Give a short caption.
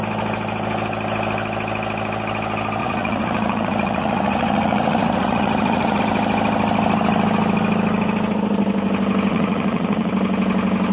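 Hanomag R27 three-cylinder diesel engine running, its speed rising and falling a few times as the throttle lever on the injection pump is moved by hand.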